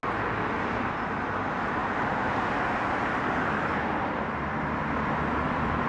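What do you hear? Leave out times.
Steady road-traffic noise of cars driving along a multi-lane city road.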